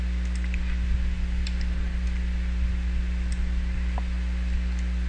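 A few faint, scattered computer-mouse clicks over a steady low electrical hum.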